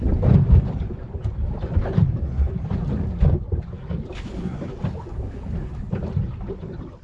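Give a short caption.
Wind buffeting the microphone aboard a boat at sea: a low, uneven rumble with scattered knocks.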